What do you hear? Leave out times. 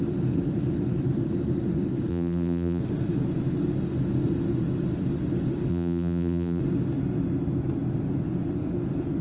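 Steady cabin noise of a Boeing 737-700 in descent: rushing airflow and the hum of its CFM56-7B engines, heard inside the cabin at a window seat over the wing.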